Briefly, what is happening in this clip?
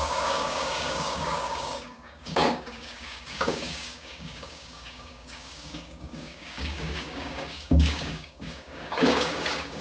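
Sponge scrubbing the inside of a wet plastic garbage can in a bathtub: irregular rubbing and swishing.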